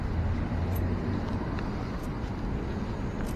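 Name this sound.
ambient rumble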